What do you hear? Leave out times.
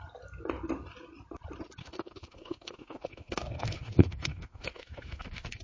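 Close-up chewing of batagor (fried fish dumplings and tofu in sauce).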